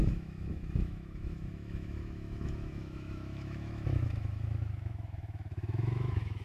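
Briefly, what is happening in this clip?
Sport quad ATV engine being ridden hard, its revs rising and falling.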